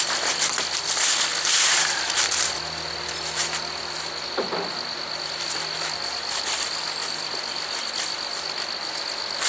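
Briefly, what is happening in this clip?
Insects trilling steadily at a high pitch in woodland.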